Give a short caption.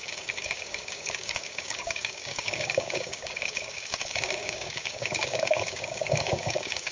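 Underwater sound through a camera's microphone: a steady watery hiss with fine crackling and a thin steady whine.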